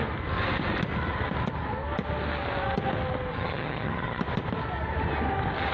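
Fireworks display: aerial shells bursting in an irregular stream of sharp bangs and crackles, a few each second, over the steady noise of a large crowd.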